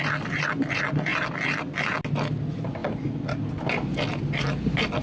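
A utensil stirring flour into a wet dough mix in an earthenware bowl: an irregular run of soft scrapes and knocks against the bowl, a few strokes a second.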